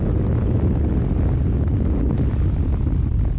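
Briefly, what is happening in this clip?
Heavy wind rush buffeting the microphone over the Bajaj Pulsar RS 200's single-cylinder engine running hard at high speed on a flat-out run, a steady loud roar with no let-up.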